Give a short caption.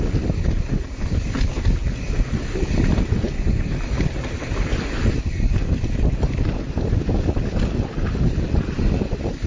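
Wind buffeting the camera microphone over the rumble and jolting of a mountain bike descending a dirt downhill trail at speed.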